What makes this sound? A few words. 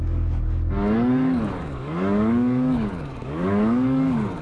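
snowmobile engine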